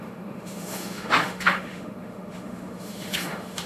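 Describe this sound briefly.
A sheet being lifted off and a new one laid and slid into place on an overhead projector: a few short rustles and taps in two clusters, over a steady low hum.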